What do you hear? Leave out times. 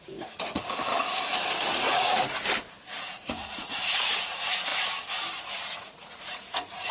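Metal straightedge scraped across wet cement render on a wall, leveling the plaster in long scraping strokes.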